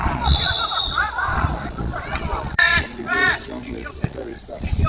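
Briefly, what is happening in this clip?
Footballers shouting and calling to each other across the pitch in several bursts, over low wind rumble on the microphone.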